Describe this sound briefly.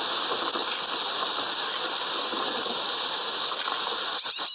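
Great tits feeding at a window bird feeder: faint pecking and scratching among peanuts and sunflower husks, with a few brief louder scuffles.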